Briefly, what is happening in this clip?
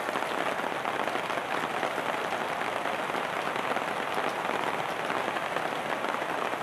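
Steady rain with a dense fine patter, over the constant rush of a muddy river running high and fast, swollen by rain upstream.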